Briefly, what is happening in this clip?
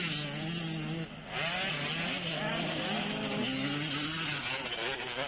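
Motocross bikes racing on a dirt track, their engines buzzing high and revving up and down as the riders accelerate and shift, with more than one bike heard at once.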